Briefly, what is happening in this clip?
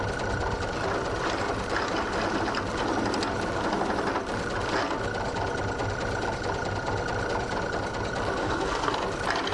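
Drill press running with a step drill bit, deburring the backs of freshly drilled holes in a metal plate: a steady motor hum with a high whine and the bit cutting at the hole edges.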